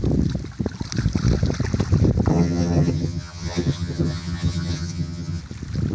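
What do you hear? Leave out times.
A small child splashing and sloshing through shallow muddy water, in many irregular small splashes, over a low wind rumble on the microphone.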